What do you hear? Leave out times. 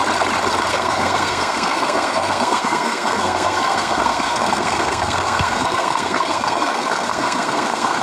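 Pumped well water gushing from a hose pipe into a concrete cattle trough as it fills: a steady, splashing rush.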